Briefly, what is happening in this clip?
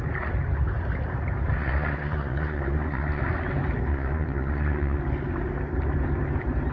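Wind buffeting the microphone.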